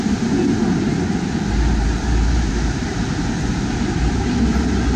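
Steady background hubbub of a busy public place, with faint distant voices. A low rumble joins in about one and a half seconds in.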